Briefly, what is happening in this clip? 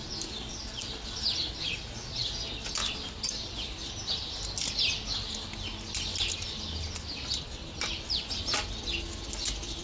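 Small birds chirping and twittering in a continuous string of short, quick falling notes, with scattered sharp clicks and taps from kindling sticks being handled.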